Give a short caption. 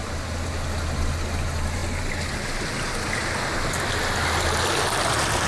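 Floodwater rushing and sloshing around a Peugeot 106 as it drives slowly through deep water, with the car's engine humming low underneath.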